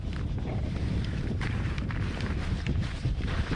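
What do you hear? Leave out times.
Wind buffeting the microphone, with sailcloth rustling and crumpling as the mainsail is gathered and strapped on the boom.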